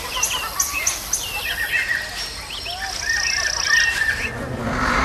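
Forest bird ambience: small birds chirping, with a run of quick high ticks and a couple of held warbling trills. Near the end the birdsong stops and a low droning hum with a hiss takes over.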